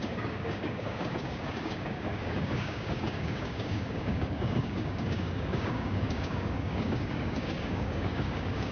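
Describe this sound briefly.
Container wagons of a long freight train rolling past at close range: a steady rumble with wheels clicking over the rail joints.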